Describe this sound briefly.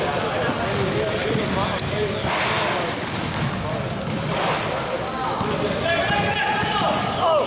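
Live basketball play in a large hall: a basketball bouncing on the court floor, sneakers squeaking in short high bursts, and players calling out.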